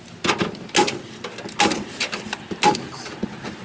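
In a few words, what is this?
wooden board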